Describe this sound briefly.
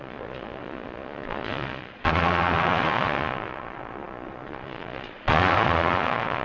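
80,000 kg·m drop hammer forging a red-hot blank into a jet-engine wheel disc.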